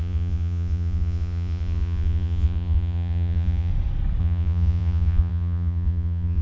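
Steady low rumble inside a car's cabin with the engine running.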